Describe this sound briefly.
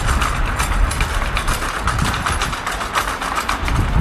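Footsteps of a person walking on a paved street, a run of short steps over a low traffic rumble.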